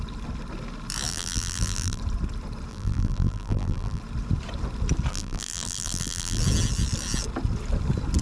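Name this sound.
fishing reel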